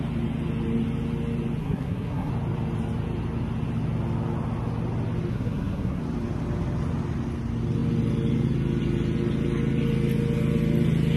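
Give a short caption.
Exmark Turf Tracer 36 commercial walk-behind mower running steadily while it cuts grass. It grows fainter as it moves off.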